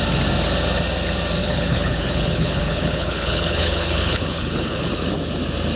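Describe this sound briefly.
Diesel engines of large tractors working under load in the field.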